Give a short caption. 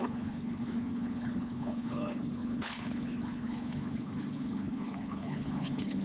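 Portable fire pump engine running steadily.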